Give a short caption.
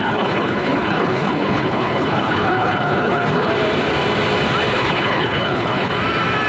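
Indian Railways electric locomotive and train at a station platform.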